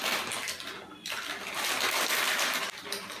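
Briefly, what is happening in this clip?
Lay's potato chips being eaten from a crinkly foil packet: crunching and packet rustling.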